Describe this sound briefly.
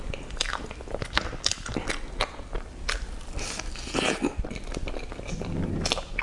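Close-miked mouth sounds of eating a soft, creamy layered crepe cake: wet chewing and lip smacks with many small clicks, and a few louder bursts along the way.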